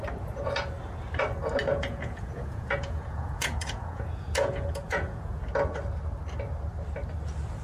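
About a dozen irregular metallic clicks and clinks, each with a short ring, as bolts and a hand tool knock against the steel winch mounting bracket.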